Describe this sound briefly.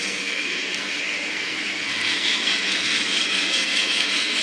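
N-scale model train running on layout track: a steady high rattle and clicking of small wheels on the rails, with a faint whine from the locomotive motors.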